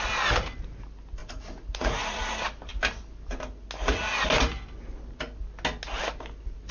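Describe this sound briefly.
Hand screwdriver tightening the radiator mounting screws on a PC case top panel: irregular bursts of scraping and clicking as each screw is turned, with short pauses in between.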